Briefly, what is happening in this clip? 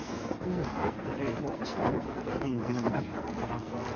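Wind buffeting and fabric rubbing on a phone microphone taped to a cyclist's shirt while the bike coasts fast downhill, a dense rushing crackle.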